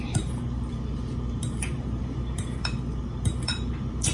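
Metal fork clinking against a glass bowl as it stirs and lifts noodles: about nine light, irregular clinks.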